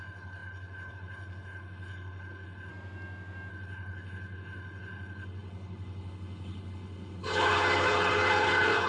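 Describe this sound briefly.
Norfolk Southern EMD SD40-2 diesel locomotive approaching, its 16-cylinder two-stroke engine drone growing louder, sounding its multi-chime air horn in four blasts: long, long, short, long, the standard grade-crossing signal.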